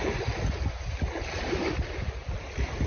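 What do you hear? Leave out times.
Gusty wind buffeting the microphone, with irregular low thumps over a steady rushing hiss.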